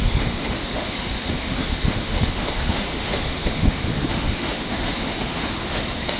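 London Underground train running slowly past at a platform, a steady low rumble with irregular clacks from the wheels over the rail joints.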